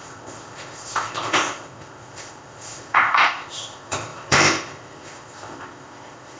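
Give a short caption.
Kitchen clatter: a handful of sharp knocks and bangs from things being handled in the kitchen.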